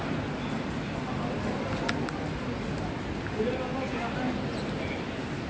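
Rail station concourse ambience: indistinct voices of passengers over a steady background hum, with two sharp clicks about one and a half seconds in, in quick succession.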